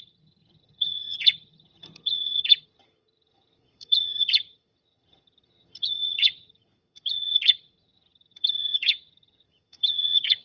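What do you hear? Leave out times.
Ashy tailorbird calling.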